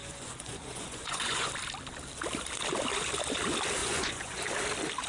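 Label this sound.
fish splashing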